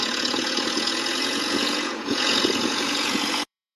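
Rebuilt four-cylinder engine of a 1946 Conveyancer forklift running at its first start-up after the rebuild, with a brief dip about two seconds in. The sound cuts off suddenly about three and a half seconds in.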